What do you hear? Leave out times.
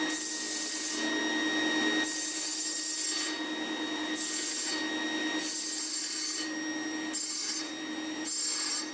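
Homemade disc sander powered by a washing-machine motor, running with a steady hum and whine while steel stock is pressed against the abrasive disc.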